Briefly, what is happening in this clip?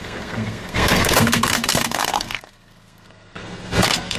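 Car tyre rolling over and crushing plastic toys: several separate bursts of cracking and crunching.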